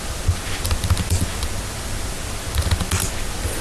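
Computer keyboard keystrokes: a few scattered key presses in two loose groups with pauses between them, as a line of code is edited and the compile and run commands are typed.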